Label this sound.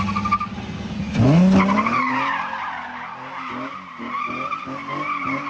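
drifting car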